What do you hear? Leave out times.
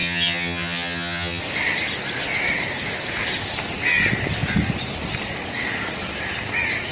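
Many birds chirping in the park trees, with short, quick chirps overlapping all the way through.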